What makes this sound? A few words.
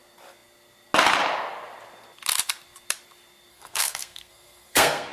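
rifle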